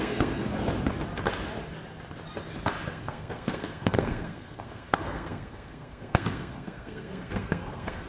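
Sparring strikes landing: punches from boxing gloves and kicks with shin guards smacking against gloves, guards and bodies. The sharp hits come irregularly, about seven of them, roughly a second or so apart.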